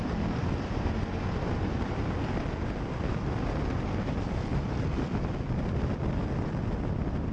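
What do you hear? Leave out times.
Pure stock race car at racing speed on an oval, its engine running hard under loud, steady wind buffeting on a hood-mounted microphone.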